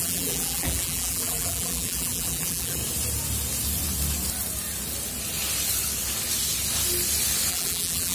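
Mashed potato and fried onion, chilli and coriander sizzling steadily in a pan on a gas stove, with a wooden spatula turning the mix and one faint knock about half a second in.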